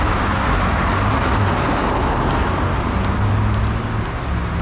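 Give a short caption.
Steady hum of road traffic, passing cars swelling and easing slowly.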